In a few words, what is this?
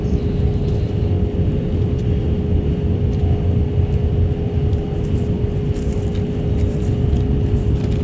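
background rumble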